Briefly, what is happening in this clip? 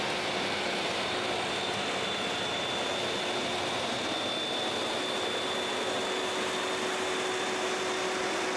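Motor grader's diesel engine running steadily under load, with a steady high whine over the engine noise.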